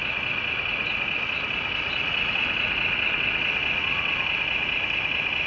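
Radio-controlled scale model Caterpillar 963B track loader running as it raises and tips its bucket: a steady high-pitched whine over a low engine-like hum.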